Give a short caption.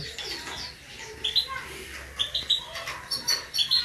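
Small pet finch giving short, high chirps and twitters, scattered and fairly faint.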